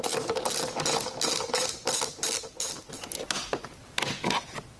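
Ratchet clicking rapidly as a T30 Torx screw holding the wiper cowl is backed out, then fewer, separate clicks of hands working the cowl's plastic clips.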